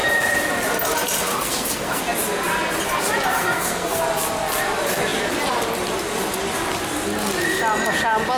Hautepierre, Strasbourg, France - Supermarché Auchan
enregistrement réalisé par l'atelier périscolaire SON de la maille Jacqueline (par Tatiana et Youssra)